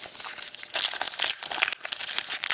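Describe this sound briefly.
A few light clicks of cards being handled.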